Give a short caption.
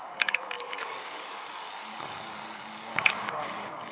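Sounds of a futsal match in a sports hall: voices shouting.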